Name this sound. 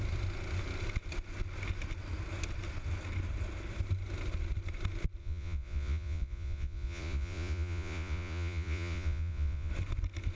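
kart engine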